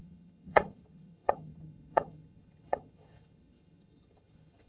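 A kitchen knife chopping on a cutting board: about five sharp, evenly spaced cuts a little under a second apart, stopping about three seconds in.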